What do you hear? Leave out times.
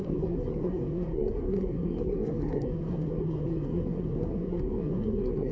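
Polaris 1000 XP UTV's twin-cylinder engine running under way, holding a nearly steady speed with small rises and dips in pitch.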